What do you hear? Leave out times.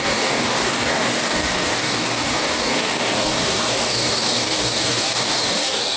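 Shark Rotator upright vacuum cleaner running steadily on plush carpet.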